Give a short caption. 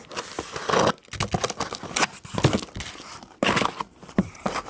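Cardboard trading-card boxes being handled and stacked on a tabletop: a run of irregular knocks, taps and scrapes.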